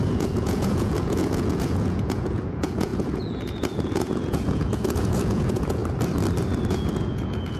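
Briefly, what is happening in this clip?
Mascletà: strings of ground firecrackers (masclets) going off in a dense, continuous rapid-fire barrage of bangs.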